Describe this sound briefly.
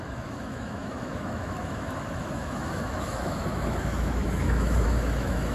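Outdoor background noise.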